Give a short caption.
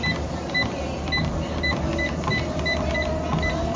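Treadmill running.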